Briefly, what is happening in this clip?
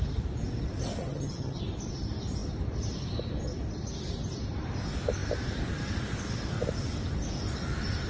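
Steady low outdoor background noise, with a few faint, short chirps scattered through it.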